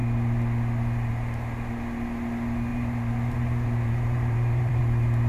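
Beechcraft Baron 58's twin piston engines and propellers droning steadily in level cruise, heard from inside the cockpit as a loud, even hum.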